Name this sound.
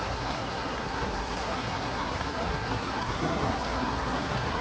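rain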